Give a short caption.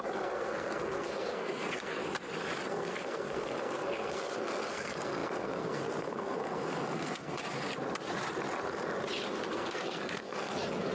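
Skateboard wheels rolling over concrete with a steady rumble, broken by a few sharp clacks of the board.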